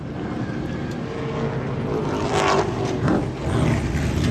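Late model race car engine running, its pitch rising and falling as it is revved from about halfway in.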